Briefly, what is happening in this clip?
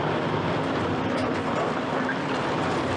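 Caterpillar 352F XE excavator's Cat C13 diesel engine running steadily under load as the hydraulics work the boom, while its bucket scrapes and scoops broken concrete rubble, with scattered clattering knocks of concrete chunks.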